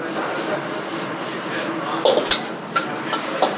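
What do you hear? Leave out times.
Metal spatula scraping and clanking against a steel wok as mushrooms are stirred and tossed over a high gas flame, over a steady sizzle of frying. Irregular sharp clanks throughout.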